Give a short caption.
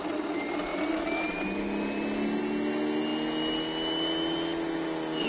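GE starter-generator, a modified SepEx DC motor, whining as it spins.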